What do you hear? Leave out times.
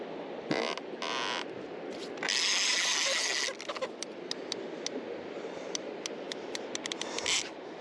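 A heavy conventional fishing reel being cranked while fighting a big white sturgeon, its gears and ratchet giving runs of sharp clicks.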